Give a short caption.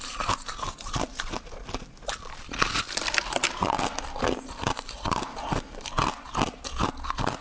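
Crushed ice being bitten and chewed close to the microphone: a continuous run of rapid, crisp crunches.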